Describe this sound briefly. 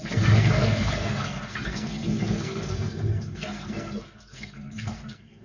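Running kitchen tap and splashing water as raw chicken pieces are rubbed and rinsed by hand in a stainless steel bowl in the sink.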